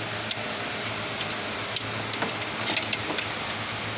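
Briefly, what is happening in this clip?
Scattered light clicks and taps of hands working a drive belt onto the engine pulleys, over a steady low hum and hiss.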